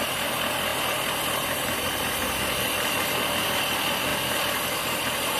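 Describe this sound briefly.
Homemade table saw driven by a salvaged water-pump motor, running steadily while a wooden board is fed through the blade.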